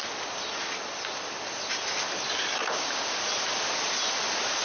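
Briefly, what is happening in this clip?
Scattered clicks and knocks of a window air conditioner's plastic and styrofoam parts being handled and repositioned, over a steady high outdoor hiss.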